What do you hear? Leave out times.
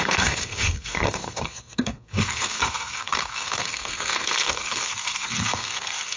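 Plastic mailer pouch and bubble wrap crinkling and rustling as they are pulled open by hand.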